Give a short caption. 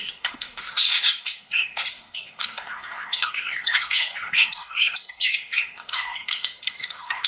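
Several budgerigars chirping and chattering in quick, overlapping bouts.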